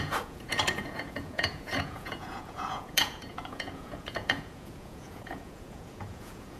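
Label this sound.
arbor press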